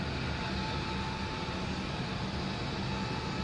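Steady airport apron noise from aircraft and ground machinery: a continuous rushing hum with a thin, steady whine through it.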